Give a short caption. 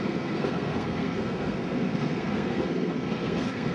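Diesel-hauled passenger train running along, heard from an open coach window: a steady rumble of wheels with clicks over rail joints and points, under a faint engine drone.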